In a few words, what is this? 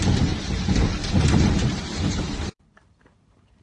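water spray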